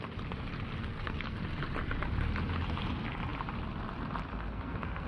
Sound effects > Vehicles
kia ceed
Tampere, field-recording